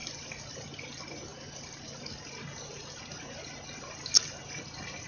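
Garden pond's spray fountain jets and small spillway waterfall splashing steadily into the pond, with a low steady hum underneath. One sharp click about four seconds in.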